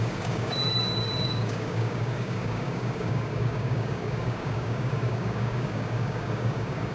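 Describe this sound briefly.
Induction cooktop control beep.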